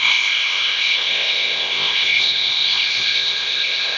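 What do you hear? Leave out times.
Cordless angle grinder grinding steadily through a steel weld on a frame cross member, a loud high-pitched grinding whine.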